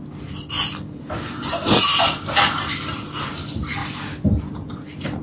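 Metal spoon scraping and clinking against a plate while scooping up squid adobo, in several short strokes with the loudest scrape about two seconds in.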